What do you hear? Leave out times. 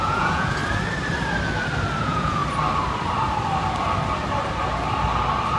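Hatzolah EMS ambulance siren sounding a slow wail.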